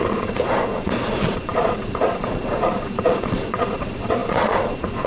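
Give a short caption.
Pencil scratching on paper in short, irregular strokes as lines are drawn, faint throughout.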